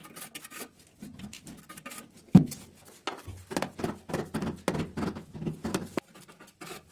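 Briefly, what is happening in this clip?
Steel trowel scraping and clinking as cement tile adhesive is spread on the wall and along the edges of ceramic skirting tiles: irregular scrapes and taps.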